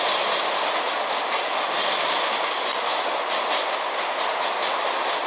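Container freight train's wagons rolling away down the line: steady wheel-on-rail noise, with one sharp click about two and a half seconds in.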